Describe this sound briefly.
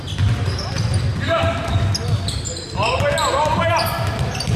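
A basketball dribbling and bouncing on a hardwood gym floor during a game, with players' indistinct shouts and calls across the large gymnasium.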